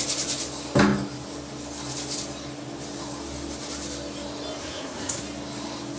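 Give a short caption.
Fingers rubbing and combing through long, oiled hair, a crisp scratchy rustle that comes in stretches.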